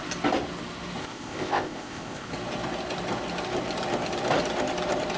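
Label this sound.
sewing machine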